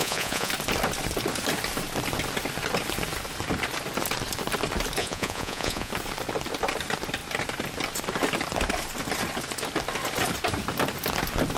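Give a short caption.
Steady rain falling, dense with small drop ticks, heard from inside a car with its tailgate open.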